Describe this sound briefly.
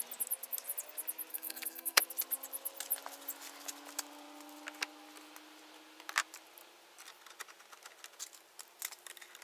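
Hand work on a pickup's door panel: scattered clicks and small rattles of plastic trim and hardware being fitted, with a few runs of rapid ratchet clicking as the panel bolts are driven in.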